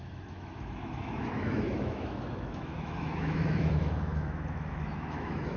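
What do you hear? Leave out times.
Road traffic: cars passing on a nearby street.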